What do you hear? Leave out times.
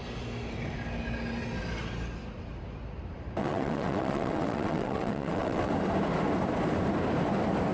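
Electric trains passing close by on the tracks. First a Haruka limited express runs past with a heavy rush of wheels on rail.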